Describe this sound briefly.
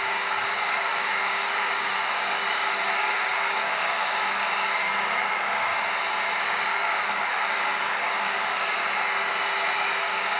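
Electric heat gun running steadily: a constant rush of blown air with a faint steady whine in it, shrinking a plastic wrap onto a battery held over the nozzle.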